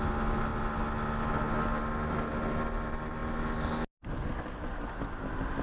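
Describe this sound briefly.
Yamaha RX100's two-stroke single-cylinder engine heard from the saddle, running at a steady pitch while cruising.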